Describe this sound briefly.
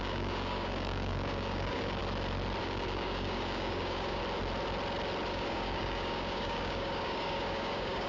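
Motorcycle engine running loud and steady at cruising speed, heard from the moving bike, with a steady rush of air and road noise.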